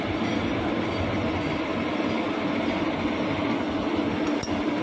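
CNC lathe running: a steady mechanical hum with a constant low drone, as the spindle turns the bar stock in the chuck. A single sharp click near the end.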